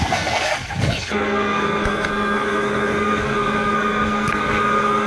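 Brief splashing of water, then, from about a second in, a fire-brigade rescue boat's motor running at a steady speed with an even hum. A single sharp click comes near the end.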